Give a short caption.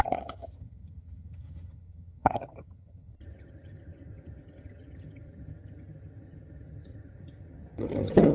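Crickets and other insects trilling steadily, with a few sharp knocks.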